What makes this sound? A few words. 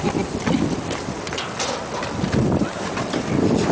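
wind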